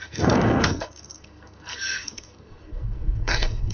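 Metal spatula scraping and clinking against a tawa griddle under a crisp rice-flour rotti, in three short goes: a longer scrape about half a second in, then brief ones about two seconds in and near the end.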